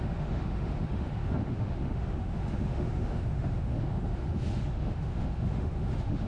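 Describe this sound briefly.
Steady wind buffeting the microphone with a low rumble underneath, as from a camera carried on a road bicycle at race speed. A few faint clicks.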